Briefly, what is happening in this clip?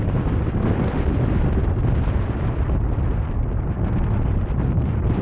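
Heavy wind buffeting on the microphone of a roof-mounted camera on a vehicle moving at highway speed, a steady low rumble mixed with road noise.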